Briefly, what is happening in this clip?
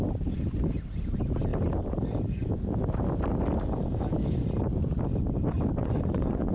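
Wind buffeting an action camera's microphone.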